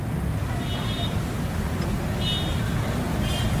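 A steady low rumble of background noise, with a few faint, short high tones about a second apart.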